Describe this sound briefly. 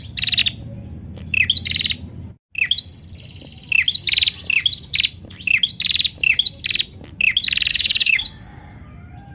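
Female prenjak (a small prinia-type songbird) calling in a cage.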